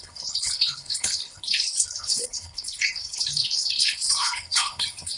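Sardine and egg fritter shallow-frying in hot oil in a wok: faint, irregular crackling and spitting of the oil.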